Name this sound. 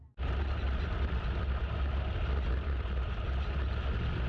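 race car engine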